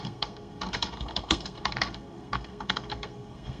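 Computer keyboard keys clicking as a short phrase is typed: a quick, uneven run of keystrokes that stops shortly before the end.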